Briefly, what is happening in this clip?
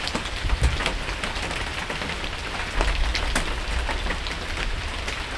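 Steady rain falling, with many individual drops ticking on nearby surfaces, and a few brief low rumbles.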